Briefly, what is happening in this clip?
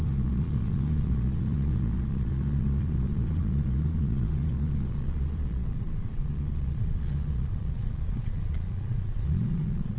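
Mitsubishi Lancer Evolution IV's turbocharged 4G63 four-cylinder running at low revs, heard from inside the cabin as the car rolls along slowly.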